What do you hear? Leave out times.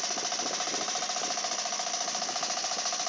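Small engine of a walk-behind hand tractor (kuliglig) running steadily with a fast, even rattle while it pulls a plow through grassy soil.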